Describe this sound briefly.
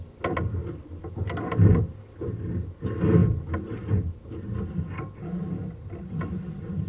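Sewer inspection camera being fed along a rusted, scaly sewer pipe.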